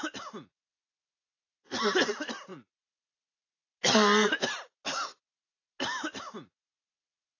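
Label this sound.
cough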